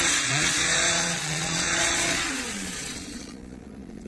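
Handheld garden power tool running at full speed. Its pitch dips briefly twice, then winds down as the throttle is let off about two and a half seconds in, leaving a much quieter hum.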